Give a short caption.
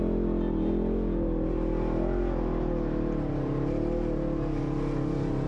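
Off-road vehicle's engine running steadily under way, its pitch rising and falling gently as the revs change.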